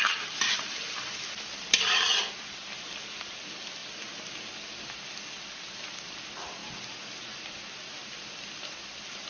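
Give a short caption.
Chopped onion sizzling in hot mustard oil and ghee with whole spices, a steady frying hiss. It is stirred and scraped around the pan in spells.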